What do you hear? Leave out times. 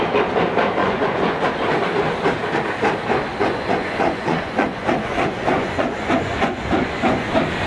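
Narrow-gauge steam locomotive No. 40 working uphill.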